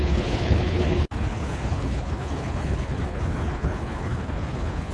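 City street ambience: a steady low rumble of traffic. A brief dropout about a second in, where the recording cuts.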